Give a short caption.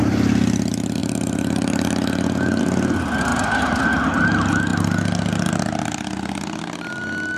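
Fire-department emergency vehicle sirens with a truck engine rumbling underneath. The siren runs a rapid yelp for most of the time.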